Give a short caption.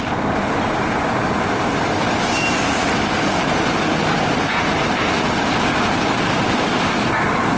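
Fire engine's diesel engine running as it pulls out and drives off.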